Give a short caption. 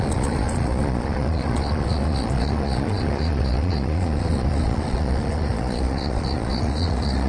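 Insects chirping in fast, even pulses over a steady low rumble of outdoor ambience.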